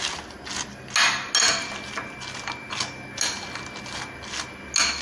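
Steel spoon clinking against a bowl while stirring and tossing noodles and French fries together: a handful of sharp, uneven clinks, with softer knocks and scraping between.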